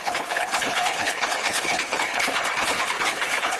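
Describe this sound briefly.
Fishing boat's engine running, a fast, even knocking with a steady hum.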